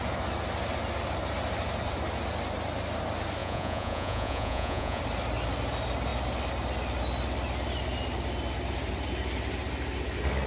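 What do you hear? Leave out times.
Terex backhoe loader's diesel engine running as the machine drives through floodwater, growing louder as it approaches.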